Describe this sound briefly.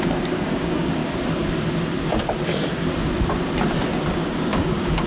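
Small sharp clicks and handling noise of a plastic zip tie being worked on a roof-rack cable and its tail snipped with scissors, a few clicks scattered through, over a steady low hum.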